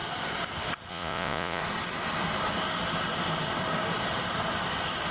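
Jet airliner engines running, heard across the airfield as a steady, even rushing noise, with a brief sharp drop about a second in.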